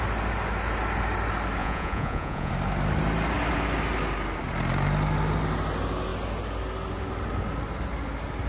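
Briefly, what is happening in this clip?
Nuffield Universal tractor's petrol/TVO engine running steadily as the tractor is driven.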